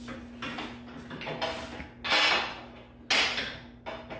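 Metal ATV nerf bar knocking and clanking against the quad's frame and foot peg as it is test-fitted: a few light knocks, then two loud clanks about a second apart in the middle, and a few light taps near the end. A steady low hum runs underneath.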